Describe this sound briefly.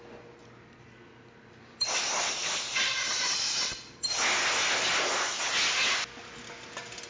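Compressed air hissing in loud blasts that start and stop sharply from a powder coating fluidizer's air line.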